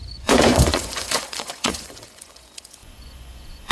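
Sharp 10mm pistol shot from a Glock 40 about half a second in, and a second loud bang near the end as the bullet bursts a row of water-filled plastic jugs.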